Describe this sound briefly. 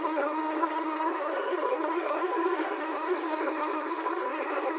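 JCB 3DX backhoe loader's diesel engine running steadily at working revs while it digs and loads soil, heard thin with no bass.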